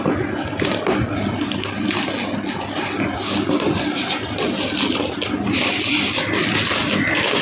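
The wrapping on an Apple Magic Keyboard box being picked at, crinkled and peeled off by hand, with scattered clicks and taps of fingers and nails on the cardboard. About five and a half seconds in comes a longer tearing, rustling hiss, the loudest part.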